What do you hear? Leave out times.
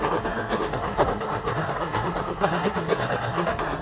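A steam locomotive working a train, first heard distant as a low rumble.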